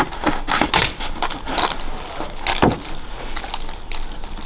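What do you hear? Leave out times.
Irregular clicks and knocks of handling: a plastic bottle and chainsaw parts being worked by hand.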